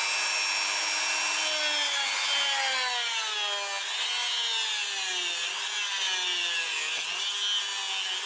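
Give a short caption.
Dremel rotary tool with a 409 cut-off wheel whining at steady high speed.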